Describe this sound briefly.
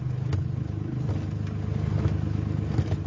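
Salt spreader running: a steady low hum from its drive with rock salt rattling and scraping through the hopper and being flung off the spinner.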